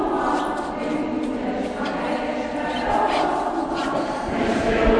Lisboa, Igreja de Loreto Christmas
Christmas choir concert part 2
Portugal, European Union